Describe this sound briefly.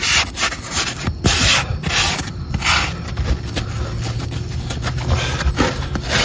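Sanding by hand inside a transducer hole in a fibreglass boat hull.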